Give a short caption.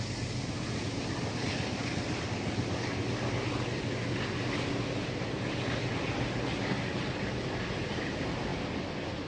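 44-class Alco diesel-electric locomotive 4490 running under power at the head of a passenger train, with a steady engine note and rail noise.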